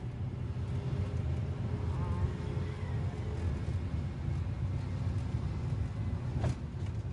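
Engine and road noise heard from inside a moving passenger vehicle: a steady low drone, with a sharp knock near the end.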